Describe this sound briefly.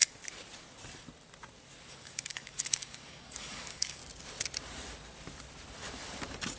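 Small metal gears and housing parts of a DeWalt cordless drill's planetary gearbox clinking and clicking as they are handled by gloved hands, with several sharper knocks as parts are set down on the work surface.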